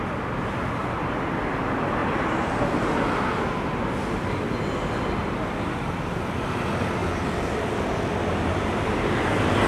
Sanmin District - The streets at night
The streets at night, Sony ECM-MS907, Sony Hi-MD MZ-RH1